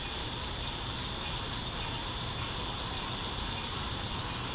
Soundscapes > Urban
Southern Alabama Golf Course at night. Next to an apartment complex with passing, distant traffic. Frogs, insects, crickets.